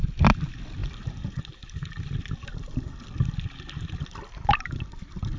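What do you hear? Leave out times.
Underwater sound picked up by a camera in its waterproof housing while snorkeling: low, uneven water noise with gurgling, and a few sharp clicks.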